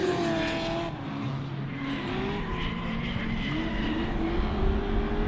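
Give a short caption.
Drift cars sliding through a corner.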